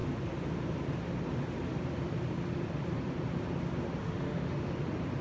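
Steady low rumble of an electric commuter train alongside a busy station platform, unchanging throughout.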